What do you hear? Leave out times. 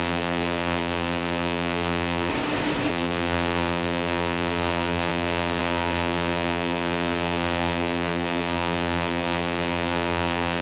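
Industrial tissue paper rewinding line for maxi (JRT) and toilet rolls running at speed: a loud, steady mechanical din of rollers and drives with a few held humming tones.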